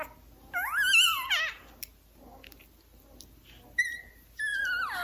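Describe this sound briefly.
Newborn Labrador retriever puppy crying while being held for tube feeding.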